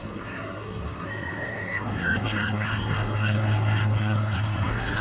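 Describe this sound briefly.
Birds calling, many short rising and falling notes one after another, over a low steady hum.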